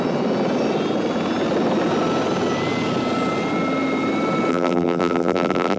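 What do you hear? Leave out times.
Helicopter in flight: a loud, steady rush of rotor and engine noise with a thin whine that slowly rises in pitch.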